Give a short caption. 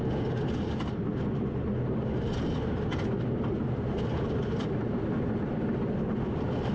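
Wooden roller coaster train running fast over steel-topped (Topper Track) wooden track: a continuous loud rumble with rapid clattering from its wheels.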